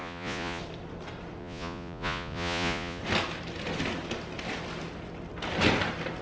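Plastic mailer bags and a paper shopping bag rustling and crinkling as they are handled, in several bursts. The loudest burst comes about five and a half seconds in.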